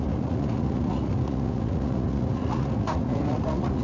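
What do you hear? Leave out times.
Loud, steady cabin noise of an Airbus A340-300 climbing after take-off: the drone of its four CFM56 jet engines and rushing air, with a steady low hum.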